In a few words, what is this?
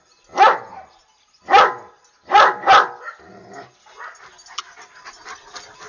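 dog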